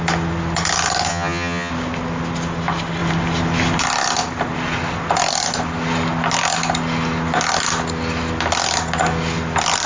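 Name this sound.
ratchet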